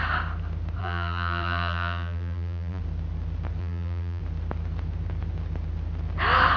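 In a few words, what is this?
yawn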